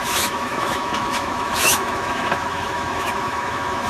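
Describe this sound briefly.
A sheet of paper being handled, crinkling and rustling in a few sharp crackles.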